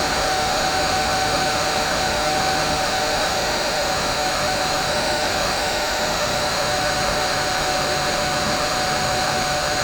Sound effects > Objects / House appliances
MACHAppl-Blue Snowball Microphone, CU Mini Vacuum Cleaner, Turn On, Run, Turn Off Nicholas Judy TDC
A mini vacuum cleaner turning on, running and turning off.
turn-on, Blue-brand, vacuum, mini-vacuum-cleaner, Blue-Snowball, run, turn-off